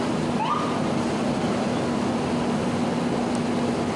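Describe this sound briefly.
Fire hose stream spraying water into a burning garage: a steady rushing hiss with a steady low hum underneath.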